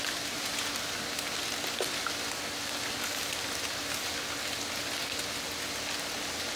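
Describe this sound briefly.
Steady, even outdoor hiss with a faint low hum under it, broken by a few short faint clicks or small water sounds.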